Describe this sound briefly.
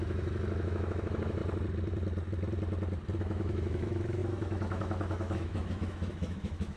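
Motorcycle engine and exhaust running steadily as the bike is ridden, a deep pulsing note with engine clatter over it.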